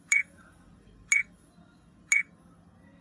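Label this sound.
metronome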